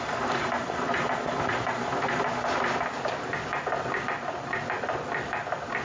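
Hand crank turning on a wooden lever-type joint test fixture, moving a weight carriage along the beam: a quick, uneven run of small clicks, about five a second. The load on a brazed aluminum tube joint is rising as it goes.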